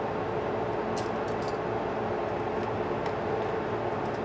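Steady background hiss with a low hum that does not change. A few faint light ticks come through, about a second in and again past the three-second mark, from fingers handling a small cardboard box.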